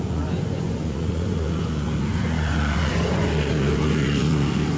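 Low, steady engine drone from a passing motor, growing louder about three seconds in.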